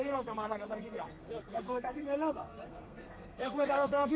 Athens. Protesters taking nationalists to task - 06.05.2010
Περιφέρεια Αττικής, Ελλάδα, European Union